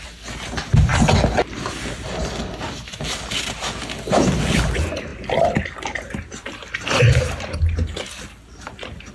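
Boerboel puppies mouthing and play-biting, with faint scattered chewing and scuffling noises and a few short squeaks.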